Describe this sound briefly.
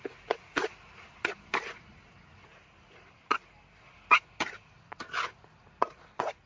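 Spoon mixing fish cake paste in a metal wok.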